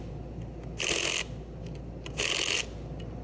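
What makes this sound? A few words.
power tool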